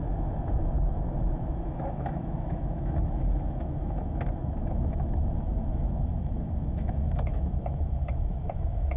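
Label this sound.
car interior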